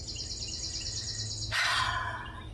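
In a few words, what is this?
bird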